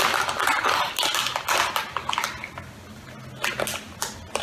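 Mouth sounds of someone chewing a very soft strawberry gummy candy: a run of small, faint clicks, with a short pause about three seconds in before a few more.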